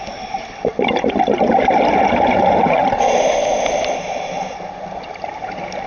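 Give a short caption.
Scuba diver's regulator exhaling.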